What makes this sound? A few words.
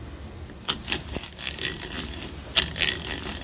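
auger bit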